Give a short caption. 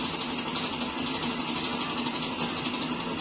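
An engine or motor-driven machine running steadily at one speed, with a fast, even beat and no change in pitch.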